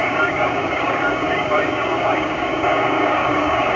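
FM receiver audio from the AO-91 amateur satellite's downlink on an Icom IC-9700 transceiver: steady radio hiss, with a faint, noisy voice of another station coming through it.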